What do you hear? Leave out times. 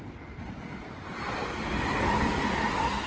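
An 8-car JR West 223 series electric train runs past the platform.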